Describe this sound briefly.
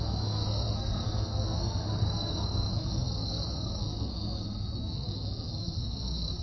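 Chorus of crickets trilling steadily.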